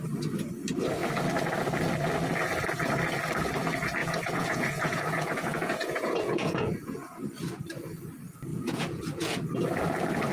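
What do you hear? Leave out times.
Catfish adobo bubbling at a simmer in a pot.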